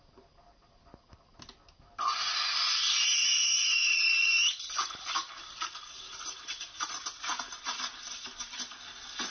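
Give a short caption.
Breville ESP4 espresso machine's steam wand frothing milk in a stainless steel jug.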